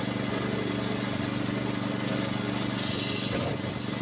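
Small motorcycle engine idling steadily with an even pulse. About three seconds in, a sudden rushing hiss joins it as aerosol fuel sprayed on the car tyre's bead catches fire, the flame used to seat a stubborn bead on its steel rim.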